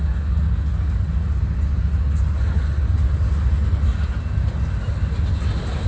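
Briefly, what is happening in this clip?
Freight train tank cars rolling past, a steady low rumble of steel wheels on rail.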